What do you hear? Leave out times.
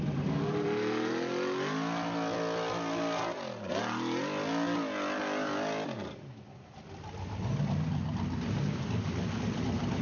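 Rock bouncer buggy's engine running at high revs.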